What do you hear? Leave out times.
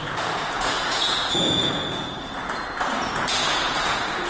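Table tennis rally: the celluloid-type plastic ball clicking off rubber-faced paddles and the table top in quick succession, point after point of sharp ticks.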